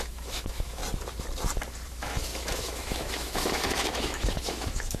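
Camera handling noise: irregular knocks and clicks over rustling as the camera is picked up and moved around, with a denser rustle about three and a half seconds in.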